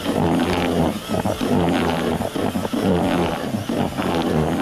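Cordless drill with a wire mixing whisk churning damp groundbait in a plastic bucket, its motor pitch rising and falling.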